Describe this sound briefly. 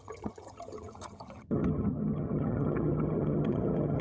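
Underwater water noise.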